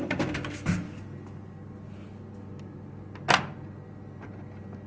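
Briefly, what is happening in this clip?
Restroom stall door being swung shut.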